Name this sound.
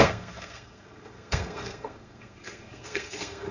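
microwave door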